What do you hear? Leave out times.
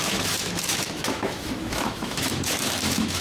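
Thin wrapping paper rustling and crinkling in quick, irregular bursts as a pair of sneakers is unwrapped and lifted out of its cardboard shoebox.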